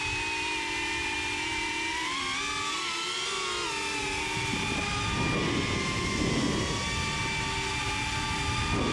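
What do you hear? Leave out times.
Small FPV drone's electric motors and propellers whining, recorded on board, the pitch rising and falling with the throttle.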